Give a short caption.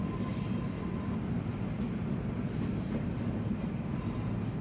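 Double-deck passenger train running slowly over curved track and points, its wheels squealing in repeated bursts above a steady rolling rumble, with some clatter over the rail joints.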